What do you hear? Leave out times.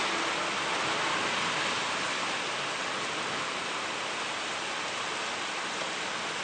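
Heavy rain pouring steadily, with gusty wind.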